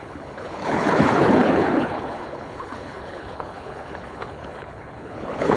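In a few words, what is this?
sea waves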